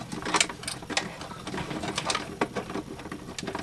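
Navigation-light wire being pushed through a wire feed pipe among other cables: irregular light scraping, rustling and small clicks.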